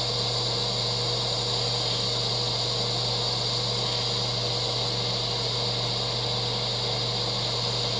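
Steady hiss of compressed air from an airbrush held close to the panel, blowing on the wet paint dots to push them outward, with a faint low hum underneath.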